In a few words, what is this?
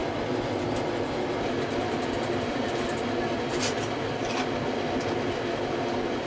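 screwdriver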